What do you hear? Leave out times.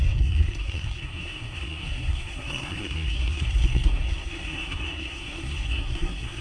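Wind buffeting on the microphone of a camera hanging beneath a high-altitude balloon, in uneven low rumbling gusts over a steady high hiss. A faint hum steps up and down in pitch as the camera's spin-control DC motor changes speed.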